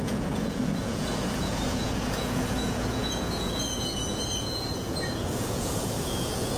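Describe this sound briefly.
GE Silverliner IV electric multiple-unit commuter train pulling into a station.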